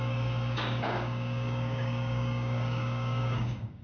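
Electric hydraulic pump motor of a two-post car lift running with a steady hum. Two sharp clatters come about a second in, and the motor cuts off near the end.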